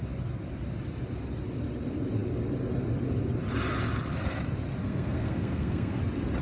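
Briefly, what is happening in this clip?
Automatic tunnel car wash heard from inside the car: water spray and washing equipment beating on the body and glass in a dense, steady rush.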